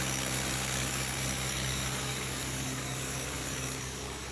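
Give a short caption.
Diesel engine of a Hindustan 60 tractor running. It starts with distinct, slow, even firing pulses.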